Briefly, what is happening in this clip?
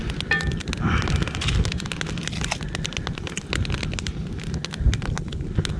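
Moose meat and fat crackling in a cast iron skillet over an open wood fire, with many irregular sharp pops.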